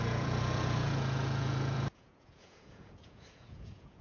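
A vehicle engine running steadily with a low drone, cutting off suddenly about halfway through and leaving only faint outdoor background.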